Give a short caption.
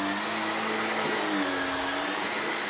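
A steady electric motor runs with a loud whooshing air noise and a constant hum.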